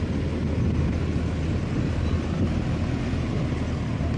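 Mahindra Yuvo 585 tractor's four-cylinder diesel engine running steadily under heavy load, a low continuous rumble as it drags a fully loaded trolley through deep mud.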